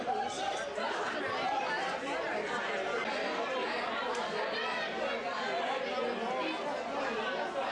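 Crowd chatter: many voices talking over one another in a bar room, with no one voice standing out.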